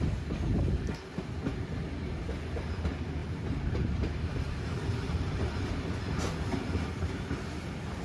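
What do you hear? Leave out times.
Heritage passenger carriage riding on the rails, heard from on board.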